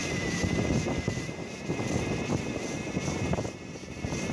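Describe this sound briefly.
Wind rushing and buffeting on the microphone of a moving e-bike, with a steady high whine from its electric motor.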